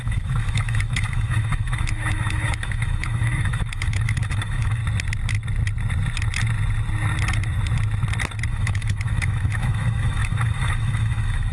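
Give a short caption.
Mountain bike riding down a rough trail.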